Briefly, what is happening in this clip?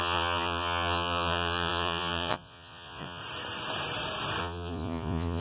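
Hose spray nozzle spraying water, flushing the cold standing water out of a long hose so that hot water comes through.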